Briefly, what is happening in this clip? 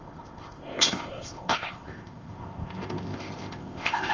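Metal knocks and clinks as a truck's rear bench seat is worked out through the cab's rear door.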